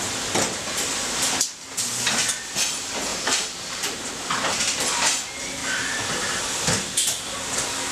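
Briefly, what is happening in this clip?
Hydraulic plastics-forming machine running through its cycle: repeated metallic clanks and clicks over a steady hiss.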